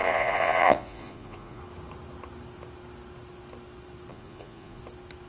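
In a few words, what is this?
two-way radio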